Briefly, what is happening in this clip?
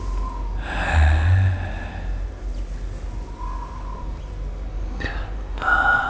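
Two breathy gasps or sighs.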